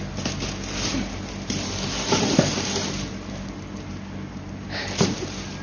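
Black plastic bag rustling and crinkling as it is pulled open and dogs push their noses into it, with the most rustling in the middle.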